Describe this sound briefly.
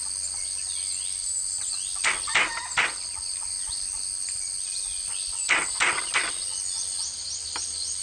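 Knife chopping onion and ginger against a wooden stump chopping block.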